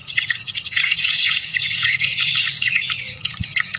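Dense outdoor chorus of chirping birds and insects, many short overlapping chirps. A single low thump sounds a little before the end.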